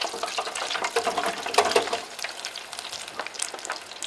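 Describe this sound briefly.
Freshly dropped homemade french fries frying in the hot oil of a twin-basket electric deep fryer: a dense crackling sizzle of many small pops over a steady hiss.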